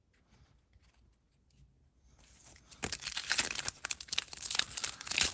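The plastic wrapper of an NBA Hoops trading card pack being torn open and crinkled, starting about halfway through after a few faint handling clicks.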